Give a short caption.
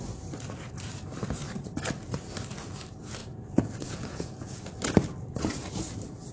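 Sealed cardboard shipping box being torn open: packing tape ripping and stiff cardboard flaps scraping and flexing, with irregular sharp rips and knocks.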